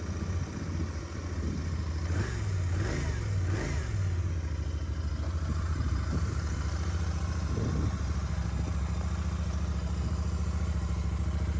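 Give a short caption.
Royal Enfield Interceptor 650's air-cooled parallel-twin engine idling.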